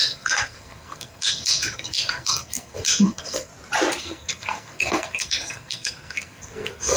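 Close-up eating sounds: chewing and mouth smacks mixed with cutlery clicking against a plate and bowl, in short irregular clicks.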